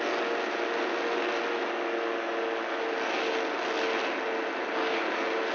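Small aircraft engine running steadily, with wind rushing past the microphone and swelling several times.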